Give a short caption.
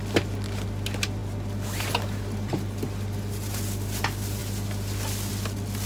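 A plastic bag and paper wrapping rustling and crinkling in hands, in short irregular bursts, over the steady low hum of a moving Shinkansen cabin.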